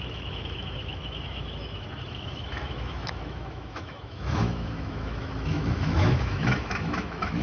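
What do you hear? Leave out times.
A boat's motor runs steadily beneath the passengers.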